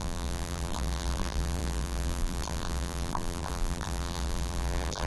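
Computer mouse clicking faintly, a dozen or so short clicks at irregular intervals.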